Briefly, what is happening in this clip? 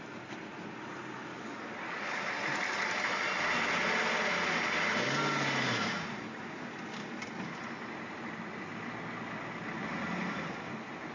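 Ford 7.3L Powerstroke turbo-diesel V8 running steadily.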